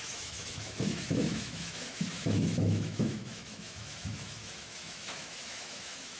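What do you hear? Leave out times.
Scotch-Brite pad rubbed by hand back and forth over the primed aluminium skin of an aircraft wing: a steady scratchy scuffing that dulls the primer to give the top coat a tooth.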